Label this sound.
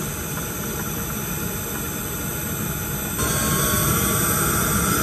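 homomixer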